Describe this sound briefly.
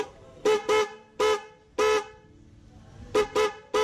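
MOCC dual high-low motorcycle horn, both horns connected, sounded in about a dozen short toots, some in quick pairs and triples.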